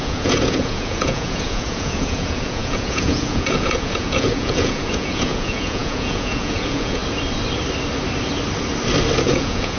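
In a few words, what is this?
wren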